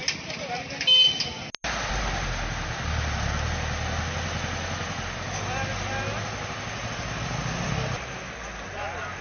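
A short horn toot about a second in. After a sudden cut, a truck engine runs with a steady low rumble that drops away near the end.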